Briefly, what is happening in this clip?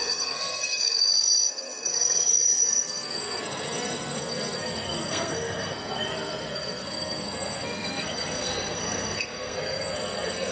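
Container flat wagons of a freight train rolling past at close range, wheels on rail with a continuous rumble and steady high-pitched wheel squeal.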